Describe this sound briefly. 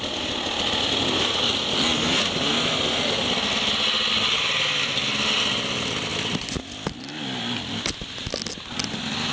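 Enduro dirt bike engine revving up and down as it is ridden over rough trail, its pitch rising and falling with the throttle.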